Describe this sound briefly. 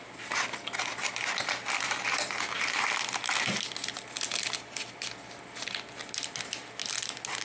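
Clear plastic packaging bags around a pair of in-ear earphones being handled, crinkling and crackling in irregular bursts.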